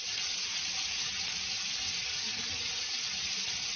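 Marinated chicken drumsticks shallow-frying in hot oil in a grill pan, sizzling with a steady high hiss.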